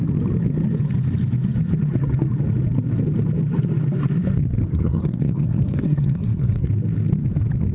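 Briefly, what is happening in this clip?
Steady low underwater rumble heard through an underwater camera housing, with occasional bursts of scuba divers' exhaled bubbles from their regulators.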